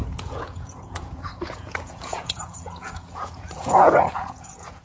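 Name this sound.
dogs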